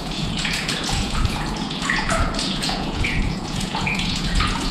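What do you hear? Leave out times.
Water dripping from the roof of a disused railway tunnel into puddles on its floor: many irregular, high plinks over a low rumble.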